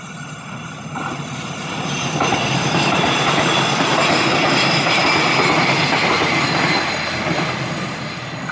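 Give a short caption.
Multiple-unit passenger train approaching and passing on a curve.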